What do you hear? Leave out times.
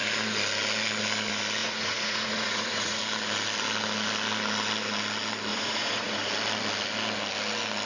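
John Deere pulling tractor's diesel engine at full throttle under the load of the pulling sled, running at a steady high pitch with a high whine over it.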